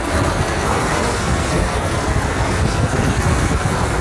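Fast-flowing floodwater rushing across a street as a steady, loud noise, with wind buffeting the phone's microphone.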